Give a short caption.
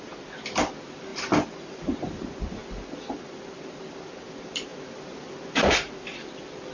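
Scattered knocks and thumps of kittens playing with toys and jumping on cat furniture.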